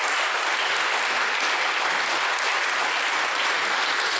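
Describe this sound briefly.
Concert audience applauding steadily.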